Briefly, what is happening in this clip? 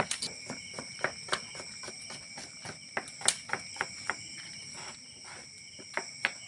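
Irregular knocks and clicks over a steady high-pitched insect-like drone.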